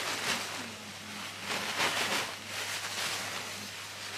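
Thin plastic disposable bed sheet crinkling and rustling as it is shaken out and unfolded, louder at the start and again about two seconds in.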